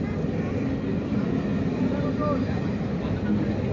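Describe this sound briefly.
Indian Railways express train's coaches rolling along the platform, a steady low rumble of wheels on rails, with voices faintly underneath.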